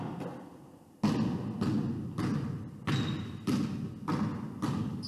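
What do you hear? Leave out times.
Basketball bouncing on a hardwood gym floor, each bounce echoing in the large hall.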